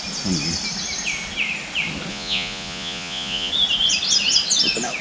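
Several birds singing and calling: a repeated down-slurred whistle about twice a second, and higher chirps that crowd together about four seconds in, over a steady background hiss.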